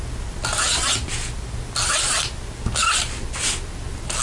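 Tape runner drawn along the edges, laying adhesive tape in four short strokes, each a dry hiss that stops and starts again.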